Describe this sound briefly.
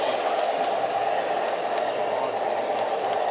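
Williams O scale RS-3 model diesel locomotive running along the track, its True Blast Plus sound system giving a steady diesel engine sound, with light clicks from the wheels on the rails.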